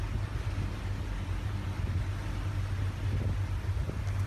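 Motorboat engine running steadily under way, a low drone under the rush of water churning in the wake and wind.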